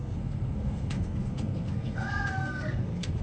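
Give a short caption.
Water splashing into a glass bowl in two short bursts, with a few light knocks of a cleaver on a wooden chopping board.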